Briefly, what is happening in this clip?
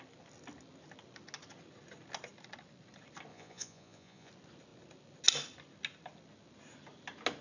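Irregular light clicks and taps from a soldering iron and hands working on a circuit board while a component is desoldered.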